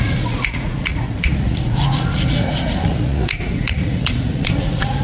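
A run of sharp finger snaps, about nine of them, coming irregularly and at times two or three a second.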